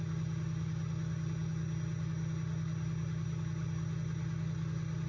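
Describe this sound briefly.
2005 LLY Duramax 6.6-litre V8 turbodiesel running at high idle after a cold start, heard at its exhaust stack. The engine note is loud and steady.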